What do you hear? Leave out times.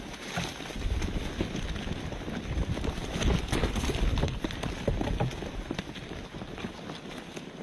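Wind buffeting the microphone, with scattered knocks and rustles.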